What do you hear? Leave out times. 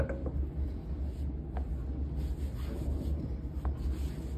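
Wooden rolling pin rolling over floured dough on a countertop, with hands rubbing and pressing the dough, a few light knocks, and a steady low hum underneath.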